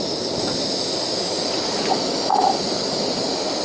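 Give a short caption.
Steady high hiss of a hand torch's flame playing on a blob of solder paste, with a few short pops standing out over it.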